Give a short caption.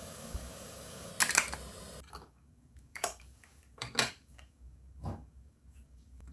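Plastic toy-food clicks and taps: a toy knife working on a plastic toy chicken drumstick and the pieces set into a plastic bowl.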